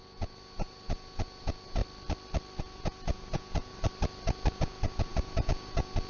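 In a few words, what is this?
electrical hum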